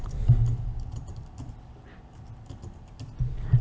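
Typing on a computer keyboard: a run of quick keystroke clicks, thinning out after the first couple of seconds, with one louder low thump about half a second in.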